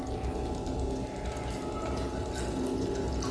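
A small amount of water poured from a glass jug into a pressure cooker pot of sautéed chicken masala, faint and heard near the end.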